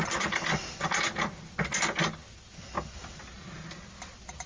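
Bench vise being cranked shut on a 3D-printed ABS part: a quick series of clicks and knocks from the turning handle and screw for about two seconds, then only a few faint ticks.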